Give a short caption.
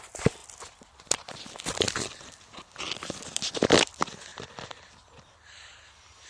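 A run of close knocks and rustles.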